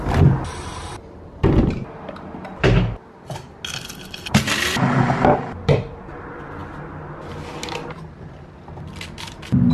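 A Gastroback glass electric kettle heating water, with scattered sharp knocks and clicks on a kitchen counter and a rushing hiss about four to five seconds in.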